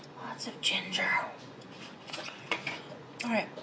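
Chopsticks clicking against plastic food trays and being set down, with a few short hums, and a falling vocal sound shortly before the end.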